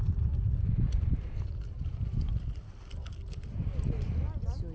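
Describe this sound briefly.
Footsteps crunching over beach pebbles, a scatter of short irregular stone clicks, over a steady low rumble of wind on the microphone.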